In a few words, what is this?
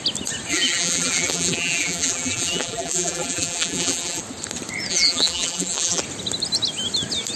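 fire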